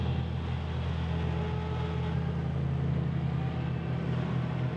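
Combine harvester engines running with a steady low drone.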